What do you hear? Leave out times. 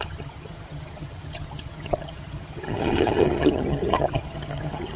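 Water heard underwater: irregular sloshing, bubbling and gurgling with scattered clicks over a steady low rumble, as a snorkeler moves nearby.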